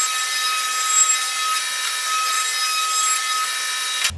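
Table-mounted wood router with a roundover bit running and cutting the edges of small wooden steps, a steady high whine with the rasp of the wood being cut. The sound is played back sped up, and it cuts off abruptly near the end.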